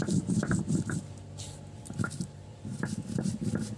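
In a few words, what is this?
crushing chillies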